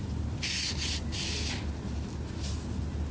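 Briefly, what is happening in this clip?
Yarn and a crochet hook being worked.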